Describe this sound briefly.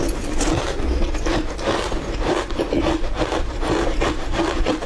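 Frozen matcha ice being bitten and chewed, a dense, continuous run of crunches and crackles.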